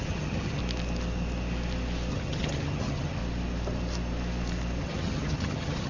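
Steady low machine hum with faint, scattered light clicks.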